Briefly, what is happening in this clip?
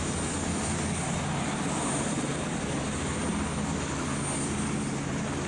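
Sikorsky S-92 helicopter hovering low as it comes in to land: the steady sound of its four-blade main rotor and twin turboshaft engines, with a thin high turbine whine.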